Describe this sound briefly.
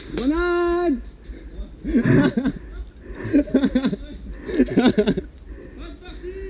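Men's voices further off, calling and talking in short bursts.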